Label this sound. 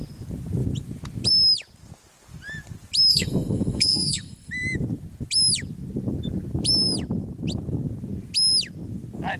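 bird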